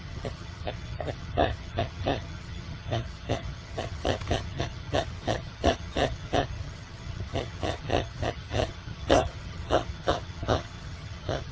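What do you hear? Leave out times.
European hedgehogs snorting during courtship circling.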